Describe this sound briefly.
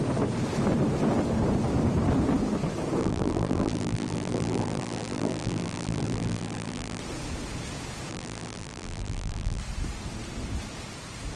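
Thunder rumbling over a steady hiss of rain, in waves that swell and fade.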